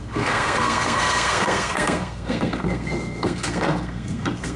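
Hard plastic parts of a toddler slide scraping and knocking together as a yellow handle rail is pushed into a slot in the slide's panel, with a few sharp clicks about two seconds in.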